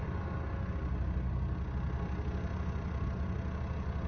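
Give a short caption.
Sakai single-drum road roller's diesel engine running steadily as the roller drives slowly over a crushed-stone base.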